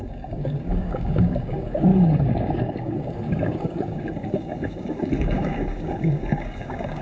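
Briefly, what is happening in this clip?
Scuba regulator breathing underwater: six short hisses of the demand valve on inhalation, with exhaled bubbles gurgling steadily between them.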